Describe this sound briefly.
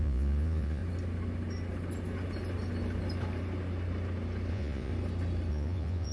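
Heavy diesel engines of a dump truck and earthmoving machinery running with a steady low drone.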